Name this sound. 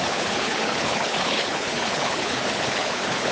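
stream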